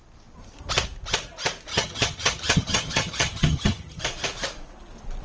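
Airsoft gunfire: a steady string of sharp cracks, about five a second, from about half a second in until near the end, with a few heavier knocks among them.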